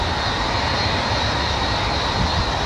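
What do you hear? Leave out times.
Boeing 757 airliner's two jet engines running steadily at low taxi power as the plane turns on the runway: an even whine with a high tone over a low rumble.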